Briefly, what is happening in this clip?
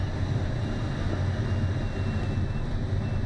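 Steady rushing of air around a sailplane's canopy in gliding flight, heard from inside the cockpit with no engine running.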